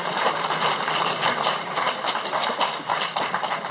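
Audience applauding, a dense run of many hands clapping.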